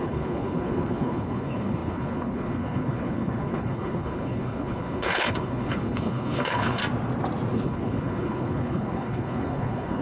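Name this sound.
ambient noise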